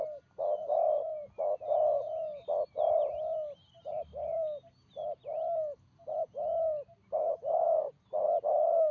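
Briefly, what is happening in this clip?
Spotted dove cooing.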